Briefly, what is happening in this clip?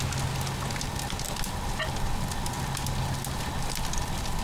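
Clinks, knocks and scrapes of cookware and utensils as a saucepan and spoon are handled to serve curry into bread loaves.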